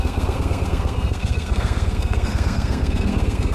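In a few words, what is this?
motorcycle engine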